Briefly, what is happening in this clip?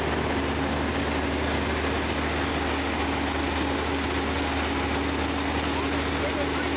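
Fire engine running steadily: a loud, unbroken low hum under a broad roar.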